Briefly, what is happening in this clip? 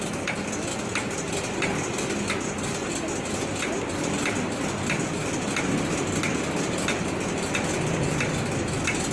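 Factory conveyor line running.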